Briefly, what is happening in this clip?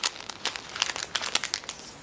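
Clear plastic packaging bags crinkling as the squishy keychains sealed inside are squeezed and turned in the hands.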